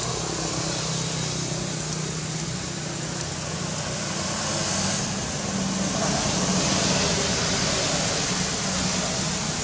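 Steady low motor hum over an even hiss, like running motor-vehicle traffic; it swells a little about six seconds in.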